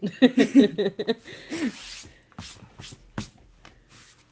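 A short indistinct vocal sound, a murmur or laugh, then a few soft separate clicks and taps of playing cards being handled on a tabletop.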